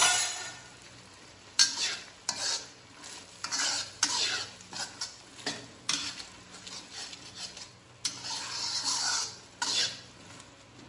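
Metal spatula scraping and knocking against a wok, stirring a thick chili sauce that bubbles and sizzles at the boil. The scrapes come irregularly, every second or two.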